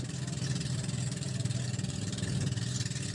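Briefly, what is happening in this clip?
Motorised outrigger boat's engine running steadily under way, a loud, even low drone, with the rush of water and wind over it.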